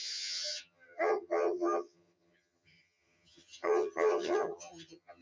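Bully-type dogs barking behind a metal gate: three short barks, a pause, then a quick run of four barks and one more near the end. A brief hiss-like rush of noise comes first.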